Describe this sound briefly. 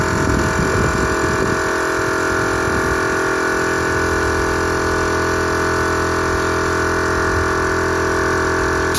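Air compressor running steadily as it feeds a paint spray gun.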